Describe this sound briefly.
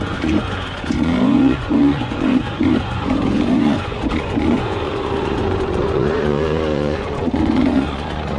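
KTM 300XC dirt bike's two-stroke single-cylinder engine being ridden, revving up and down over and over as the throttle is opened and shut.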